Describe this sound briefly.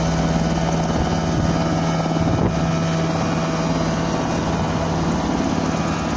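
Homemade single-seat coaxial helicopter hovering just above the ground, its engine and two counter-rotating rotors running steadily at an even level with a strong steady hum.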